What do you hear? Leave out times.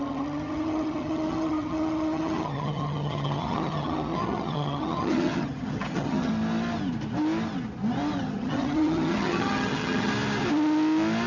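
The MC2 rally car's 450 hp RenaultSport V6, a Formula Renault 3.5 engine, revving hard again and again. The pitch climbs through each gear and drops sharply at each paddle shift or lift, with tyre and gravel noise underneath.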